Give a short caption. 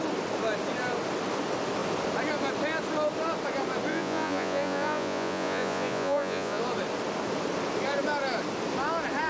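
A rocky mountain stream rushing over boulders in a steady, loud flow, with a man's voice talking over it.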